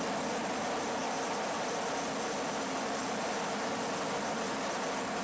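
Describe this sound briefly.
Steady, loud engine and rotor noise of a helicopter heard from inside the aircraft, unchanging throughout.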